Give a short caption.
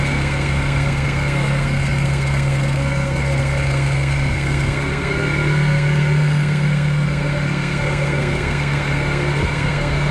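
E-bike mid-drive motor humming steadily under way.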